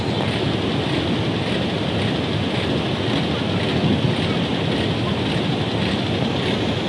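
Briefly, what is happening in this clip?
Steady rushing of a fast-flowing mountain river.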